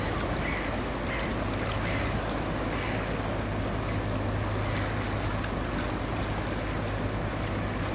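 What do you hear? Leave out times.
Police launch's engine running with a low, steady drone as the boat cruises past, with water washing and wind in the background.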